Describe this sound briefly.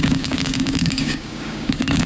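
Long fingernails scratching the black foam cover of a microphone, close and loud.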